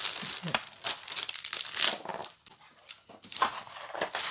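Plastic film and packaging crinkling and rustling as a rolled diamond painting canvas is handled, loudest and densest for the first two seconds, then quieter scattered rustles and clicks.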